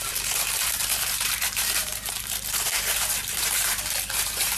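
Clear plastic bag crinkling and rustling as a small metal microphone stand is worked out of it by hand, a continuous run of crackles.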